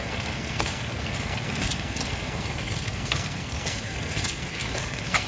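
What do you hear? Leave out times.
Antique stationary gas engines running steadily.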